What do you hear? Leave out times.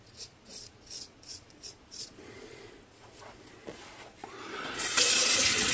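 Gold Dollar 66 straight razor scraping through lather and stubble on the neck in a run of short, faint strokes.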